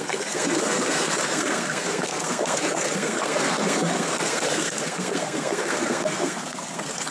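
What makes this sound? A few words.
waves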